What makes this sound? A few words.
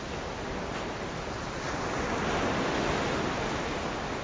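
waves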